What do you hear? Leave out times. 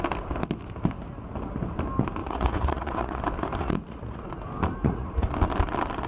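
Fireworks display going off.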